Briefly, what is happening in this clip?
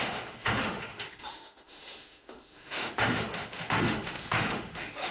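Wooden handloom weaving silk velvet ikat, clacking and knocking as it is worked by hand and foot.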